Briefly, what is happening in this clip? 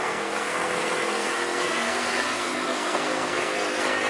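A motor vehicle engine running close by, its pitch drifting slowly up and down over general street noise, with a few short clicks.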